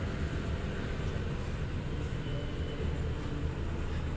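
Steady low background rumble with a faint hiss over it, swelling slightly in the second half.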